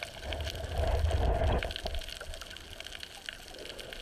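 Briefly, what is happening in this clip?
Water sloshing and rushing around a submerged camera, muffled as heard underwater.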